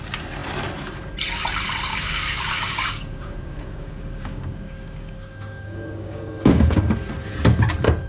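Water running from a kitchen tap for about two seconds while rice is washed in a metal rice-cooker pot. Near the end the pot knocks twice as it is set down into the electric rice cooker.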